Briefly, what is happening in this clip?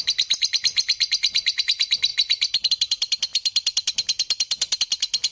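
Fischer's lovebird singing a long unbroken ngekek.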